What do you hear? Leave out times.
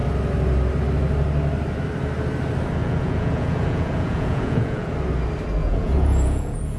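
Denning Phoenix low-floor bus driving, its engine rumble and road noise heard from inside the passenger cabin.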